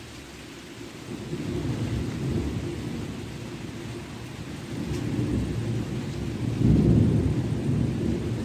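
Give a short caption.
Thunder rolling over a steady hiss of rain.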